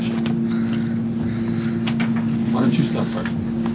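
A steady low hum runs under faint room noise and distant murmured voices. The hum stops at the very end, as a voice comes in close to the microphone.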